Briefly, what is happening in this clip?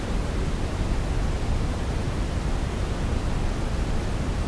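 Steady brown (red) noise, a calibrated test signal whose energy falls 6 dB per octave: a deep, even rushing with strong bass and little treble, unchanging throughout.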